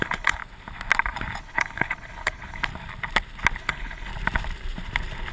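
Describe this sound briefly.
Mountain bike ridden fast down a gravel forest track.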